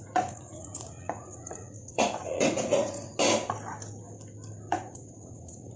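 Wooden spatula stirring rice in butter in a stainless steel pan: a string of separate scrapes and knocks against the pan, the loudest about three and a half seconds in.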